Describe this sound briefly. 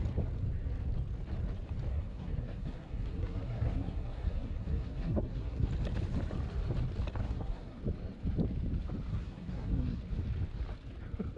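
Mountain bike being ridden along a trail: wind rumbling on the microphone over tyre noise, with scattered clicks and rattles from the bike.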